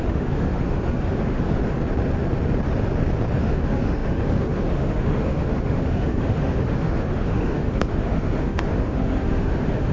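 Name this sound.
motorcycle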